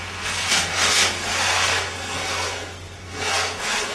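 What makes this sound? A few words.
percussion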